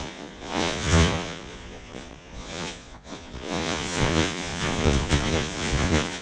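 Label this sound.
fabric rustling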